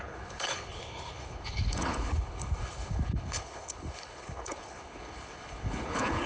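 Hooves of a Jersey cow and a person's footsteps walking on dry, hay-strewn ground, with scattered clicks and rustles and a sharp knock a little before three and a half seconds in.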